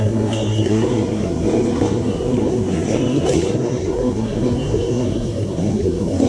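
A steady low rumble, the loudest sound, with a few faint, short high squeaks and one faint tap about three seconds in.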